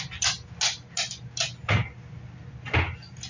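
A Labrador Retriever's claws clicking irregularly on a wood-plank floor as she walks, with a couple of soft thumps about one and a half and two and a half seconds in.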